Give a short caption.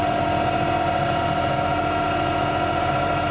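Adept CIM Centre CNC lathe running: spindle turning the workpiece while the tool cuts a profile, giving a steady machine whine made of a few constant pitches.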